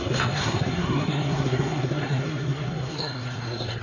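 A steady low hum with a few light taps and rustles, as two cats paw at each other through a nylon mosquito net.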